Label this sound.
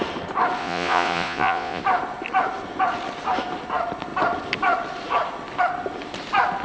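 dog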